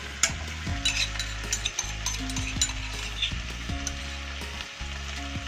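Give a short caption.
A metal spatula stirs and scrapes sliced kakoda (spiny gourd) around a kadhai while the vegetables sizzle in hot oil as they fry.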